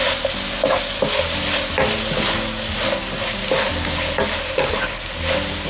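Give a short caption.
Sliced onions and green chilies sizzling in oil in a nonstick frying pan while being stir-fried with a wooden spatula, which scrapes through the food and now and then knocks sharply against the pan.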